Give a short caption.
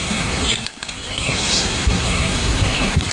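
Outdoor ambience.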